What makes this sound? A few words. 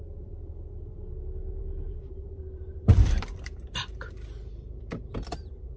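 car interior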